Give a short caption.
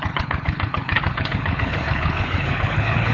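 Farm tractor diesel engine running steadily under load, pulling a disc plough.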